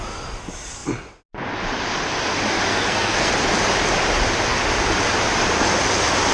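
Shallow surf washing up a sandy beach, a steady hiss of small breaking waves. The sound drops out for an instant just under one and a half seconds in, and after that the surf noise is louder and even.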